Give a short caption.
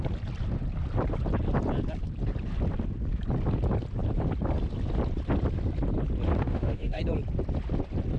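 Wind buffeting the microphone, a steady low rumble throughout, over water sloshing and splashing around legs wading through shallow sea.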